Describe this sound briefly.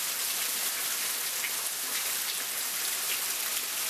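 Steady rain falling on a street and lawn: an even hiss of many small drops.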